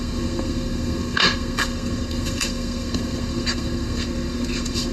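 Felt-tip marker drawing on paper, with faint scratching and small taps and one sharp click about one and a half seconds in, a smaller one a second later. A steady low hum runs underneath.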